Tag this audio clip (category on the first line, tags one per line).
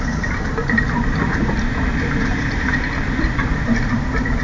Soundscapes > Nature
data-to-sound
raspberry-pi
alice-holt-forest
sound-installation
phenological-recording
Dendrophone
natural-soundscape
weather-data
nature
field-recording
modified-soundscape